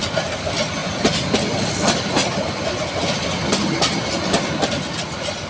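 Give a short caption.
Bangladesh Railway intercity passenger train's coaches rolling past close by, wheels clicking over the rail joints. The clatter thins and fades as the last coach rolls away.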